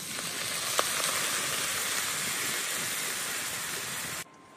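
Beer poured into a hot iron wok of stir-fried eggs and onions sizzles in a loud, steady hiss, with a single click about a second in. The sizzle cuts off suddenly near the end.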